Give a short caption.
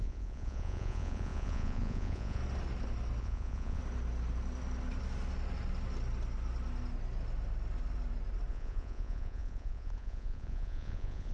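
Truck's diesel engine running steadily, heard from inside the cab as the truck crawls over a rough, rocky road. Scattered cab rattles and knocks.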